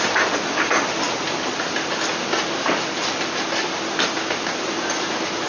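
Irregular light taps and clicks of a paintbrush working acrylic paint on a stretched canvas, a few seconds apart, with a faint steady hum under them.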